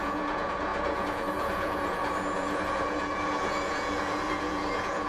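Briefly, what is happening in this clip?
Playback of an electroacoustic composition over loudspeakers: a dense, continuous texture of noise and sustained tones.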